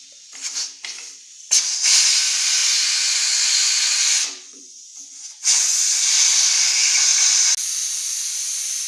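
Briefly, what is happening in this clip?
Aluminium pressure cooker hissing steadily as steam escapes past its weight valve under full pressure.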